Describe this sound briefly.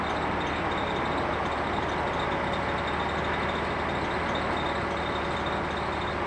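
Engines of a pickup truck and a truck-mounted forklift running steadily while the forklift unloads a box truck body from a trailer.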